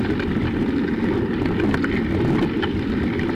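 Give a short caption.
Steady low rumble of wind buffeting the microphone of a bike-mounted action camera, mixed with tyre noise from a bicycle riding on a snow-covered road.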